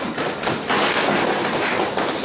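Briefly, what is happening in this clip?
Muay Thai sparring in a boxing gym: a rapid, irregular series of slaps and thuds from gloved punches, knees and kicks landing, with footfalls on a wooden floor.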